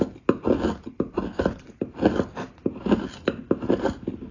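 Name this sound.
wood carving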